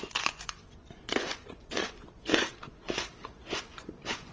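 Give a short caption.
A cat chewing.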